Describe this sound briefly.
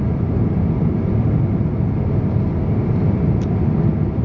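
Steady roar inside the cabin of a Boeing 777-300ER descending on approach, from its GE90-115B engines and the airflow.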